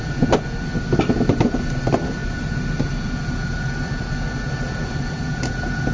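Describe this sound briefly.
Scattered plastic clicks and knocks as a 12 V sealed lead-acid battery is worked out of an APC UPS's plastic battery compartment by hand, a cluster of them early, fewer later. Under them runs a steady hum with a constant high tone.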